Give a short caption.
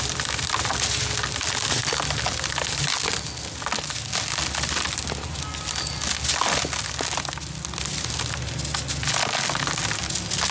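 Dry, bucket-moulded chunks of gritty dirt being crumbled and squeezed by hand: irregular crunching and crackling.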